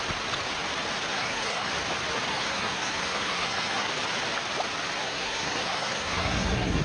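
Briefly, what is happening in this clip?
Heavy rain pouring onto a river's surface, a steady hiss.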